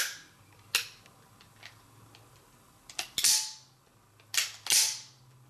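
Smith & Wesson 629 stainless revolver being worked by hand: about five sharp metallic snaps, roughly one every second or so, several of them preceded by a lighter click.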